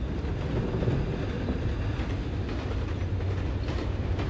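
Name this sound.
rumble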